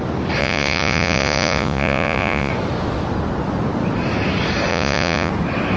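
A man breathing slowly and audibly in his sleep: two breaths, each a long hissing draw followed by a shorter one.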